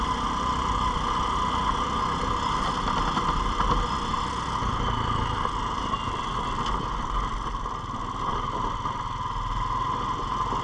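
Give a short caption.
ATV engine running steadily as the four-wheeler is ridden along a snowy trail.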